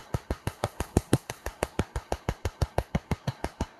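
Tattoo-removal laser firing pulses onto tattooed skin: a rapid, even train of sharp snaps, about six a second.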